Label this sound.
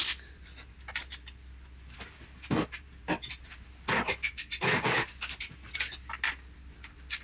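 ratchet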